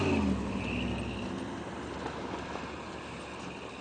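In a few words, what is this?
pickup truck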